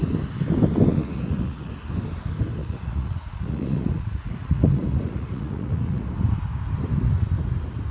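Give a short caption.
Small radio-controlled autogyro with an electric motor taking off and flying, heard as a faint high whine over an uneven low rumble that swells and fades.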